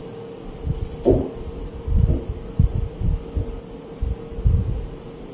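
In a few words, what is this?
chalk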